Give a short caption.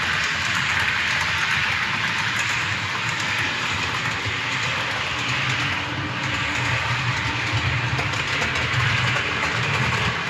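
Model electric trains running on a layout.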